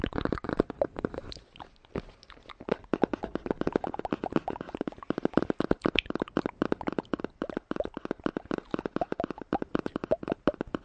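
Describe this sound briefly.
ASMR mouth sounds with tapping: a dense run of rapid clicks and taps.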